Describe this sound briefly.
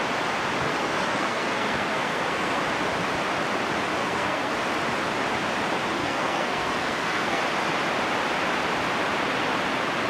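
Steady rush of surf on a sandy beach: a continuous even wash with no separate wave crashes standing out.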